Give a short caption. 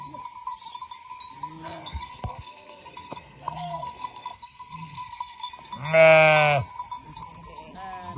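A flock of sheep bleating.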